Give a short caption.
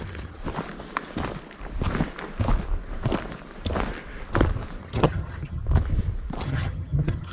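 Footsteps of a hiker walking on a dirt trail, a steady series of crunching steps.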